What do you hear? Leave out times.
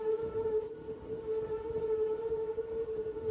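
Hakone Tozan Railway electric car, one of the line's oldest type, running on the mountain line as heard from on board: a loud, steady whine holds one pitch over the rumble of the wheels on the track.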